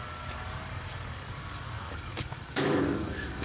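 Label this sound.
impact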